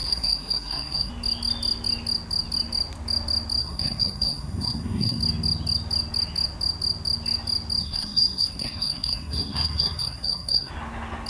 LHoumeau, France - Locust
Locust singing in the grass, along a WW2 abandoned bunker.
May 2018